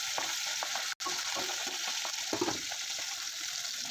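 Pieces of dhela fish coated in salt and turmeric sizzling as they fry in hot oil in a black kadai: a steady hiss with scattered small crackles. The sound cuts out for an instant about a second in.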